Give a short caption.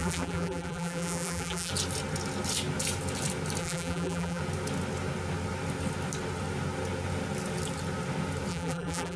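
Onions being cut with a kitchen knife on a plastic cutting board and their papery skins peeled. Scattered sharp knife taps.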